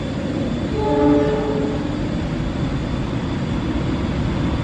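Diesel train's horn sounding once, about a second in, for roughly a second, over a steady low rumble.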